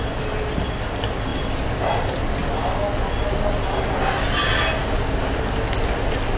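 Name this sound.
background noise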